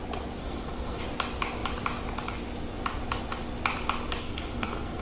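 A stirring utensil clicking and tapping against the sides of a plastic mixing cup while two-part epoxy resin is stirred by hand. The clicks are light and irregular, a few a second.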